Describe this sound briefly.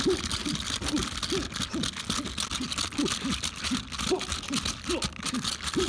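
Plastic Rock 'em Sock 'em Robots boxing toys clacking and rattling as they trade punches.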